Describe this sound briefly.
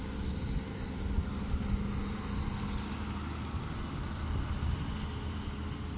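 A car in motion, heard from inside.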